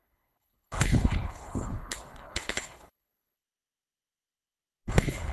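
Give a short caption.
Two firings of homemade star mines, with a silent gap between them. Each begins with a sudden bang as the gunpowder lift charge blows the stars out of the paper tube.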